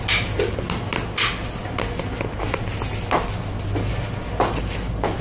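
Seed packets and a plastic seed pouch handled by hand: a run of sharp crinkles and clicks, densest in the first second and a half, then sparser and softer.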